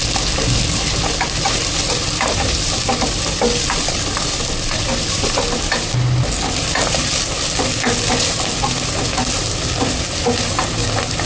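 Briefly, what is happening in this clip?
Chopped onions frying in oil in a stainless steel pressure cooker, sizzling steadily while a spatula stirs and scrapes them, with scattered taps of the spatula against the pot.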